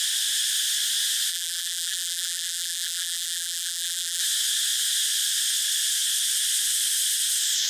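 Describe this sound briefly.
Loud, steady chorus of insects.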